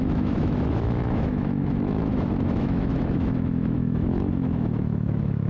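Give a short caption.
Yamaha Aerox 155 Connected's single-cylinder four-stroke engine running through an aftermarket Corse Italian Performance carbon slip-on exhaust.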